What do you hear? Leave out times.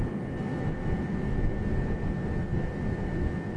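Meitetsu 1200-series electric train running at high speed, about 120 km/h, heard inside a passenger car: a steady rumble of wheels on rail and running gear.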